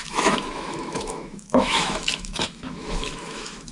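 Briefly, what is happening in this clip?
Kitchen knife slicing raw beef on a wooden chopping board: irregular soft cutting and scraping strokes, with a few sharp knocks on the board.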